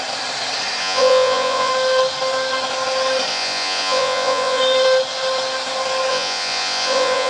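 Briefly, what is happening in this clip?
CNC router spindle milling a solid wood door panel with a profile cutter.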